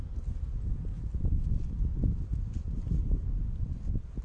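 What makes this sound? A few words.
pouring liquid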